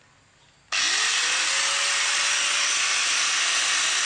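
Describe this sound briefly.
A few light clicks.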